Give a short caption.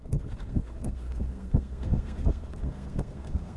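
Running footsteps on pavement, a quick steady beat of footfalls with the microphone jostled at each stride.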